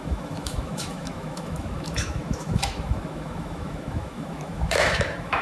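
An egg being cracked on the rim of a stainless steel mixing bowl and emptied in: a few light clicks and taps, then a louder knock about four and a half seconds in.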